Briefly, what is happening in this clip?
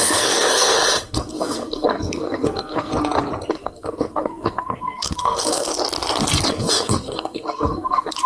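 A person chewing mouthfuls of rice, yam curry and roasted pork fat close to a lapel microphone.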